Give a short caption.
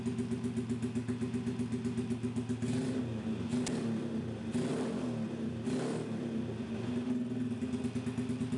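Honda Supra's four-stroke single-cylinder engine running through a DOS jigsaw racing muffler: a steady idle.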